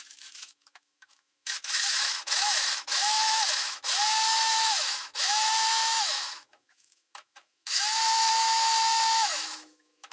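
Countertop blender pulsed in short bursts to chop peanuts, the motor whine rising as each burst starts and dropping as it stops, with the nuts clattering in the jar. About five quick pulses are followed by a longer run of about a second and a half, then one last brief pulse.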